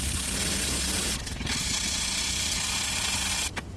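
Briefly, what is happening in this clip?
Folded sandpaper rubbed by hand along a steel knife blade, hand-sanding it in runs of back-and-forth strokes broken by short pauses.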